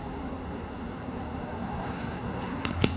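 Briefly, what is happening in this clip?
Mostly quiet room tone with a faint steady hum while gear oil is poured slowly from a plastic bottle into the motorcycle's gearbox filler hole.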